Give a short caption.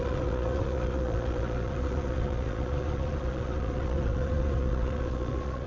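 Steady low machine hum with a constant whine, and a couple of light knocks.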